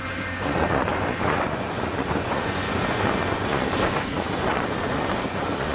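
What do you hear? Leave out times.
Caterpillar tracked excavator's diesel engine running steadily, with wind buffeting the microphone. A few sharp cracks and clatters of wooden debris are heard as the bucket works the demolition pile.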